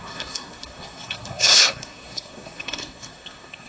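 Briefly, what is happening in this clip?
Close-up mouth sounds of eating pineapple pie with whipped cream by hand: soft wet chewing, smacks and small clicks.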